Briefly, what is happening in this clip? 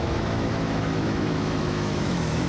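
2004 Ducati 999S's L-twin engine being ridden hard on a race track. Its pitch climbs under acceleration and drops sharply on braking and downshifts, several times over.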